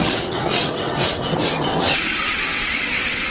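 An air pump pushing air through its hose into an inflatable vinyl pool float, in rhythmic hissing strokes about three a second. About two-thirds of the way through it cuts off suddenly into a steady wash of outdoor noise.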